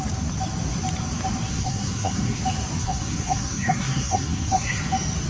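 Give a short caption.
Outdoor woodland ambience: a steady high whine over a low rumble.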